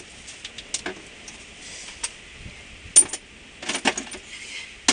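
Scattered sharp metal clinks and knocks from work on a tractor's dual wheel. The loudest is a clink with a brief ring about three seconds in.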